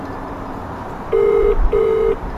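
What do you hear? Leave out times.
British telephone ringing tone (ringback) heard through a mobile phone while an outgoing call rings unanswered.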